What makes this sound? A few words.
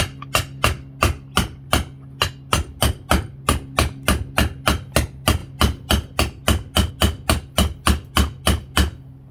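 hammer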